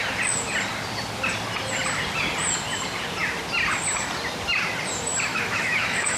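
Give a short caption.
Small birds chattering in quick short chirps.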